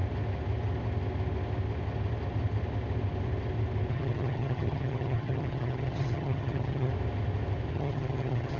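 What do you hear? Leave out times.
Cummins ISL9 inline-six diesel of a 2011 NABI 40-foot transit bus, heard from inside the bus, running steadily.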